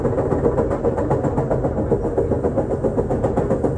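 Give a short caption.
Amtrak Southwest Chief passenger train running, heard from inside the car: a steady rumble with a fast, even pulsing.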